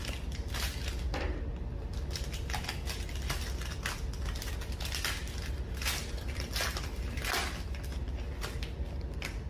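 Foil wrappers of Panini Prizm basketball card packs crinkling and crackling as the packs are handled and one is torn open, in irregular sharp rustles and clicks. The loudest crackle comes about three-quarters of the way through.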